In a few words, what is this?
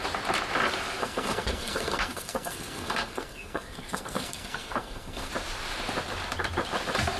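rain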